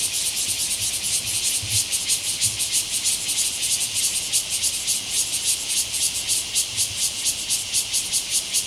Rueisuei Township, Hualien County - Cicadas sound
Cicadas sound
Zoom H2n MS+XY